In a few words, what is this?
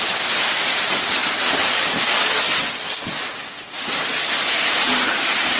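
noise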